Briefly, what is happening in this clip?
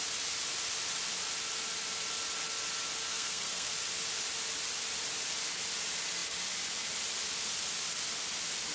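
The GMP King Cobra model helicopter's two-stroke glow engine and rotors running steadily in flight, heard as an even hiss with a faint engine tone drifting in and out.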